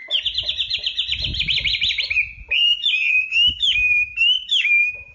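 Caged Chinese hwamei (họa mi) singing. It opens with a fast trill of rising notes, then gives a string of loud, separate slurred whistles about twice a second and ends on a held note.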